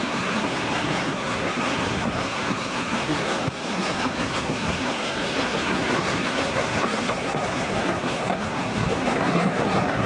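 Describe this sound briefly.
Steam train running: a steady hiss of steam mixed with the rolling noise of the carriages on the rails, with the occasional faint click.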